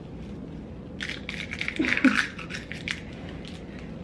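Thin plastic shopping bag rustling and crinkling in hands for about two seconds, with a short vocal sound in the middle.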